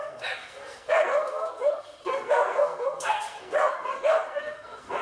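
Dogs barking, a run of short barks at about two a second.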